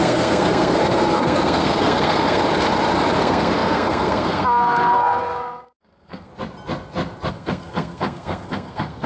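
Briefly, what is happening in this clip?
Diesel locomotive hauling a train past.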